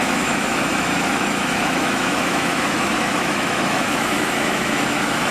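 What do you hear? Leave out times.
Woodland Mills band sawmill's gasoline engine running steadily at throttle while its band blade cuts lengthwise through a log.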